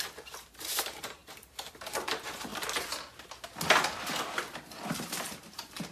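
Handling noises: items shifted and set down in an open storage trunk, giving irregular clicks, knocks and rustling, louder for a moment about four seconds in.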